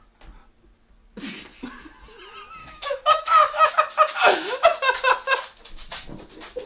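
A man and a woman laughing hard together, starting about a second in and going on in quick, rhythmic pulses of laughter.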